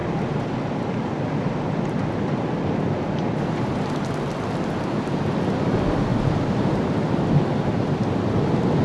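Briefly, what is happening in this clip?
Typhoon storm ambience: a steady rushing noise of heavy rain and rough surf breaking against a concrete seawall.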